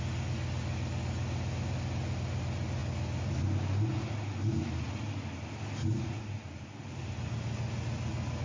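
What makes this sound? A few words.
car exhaust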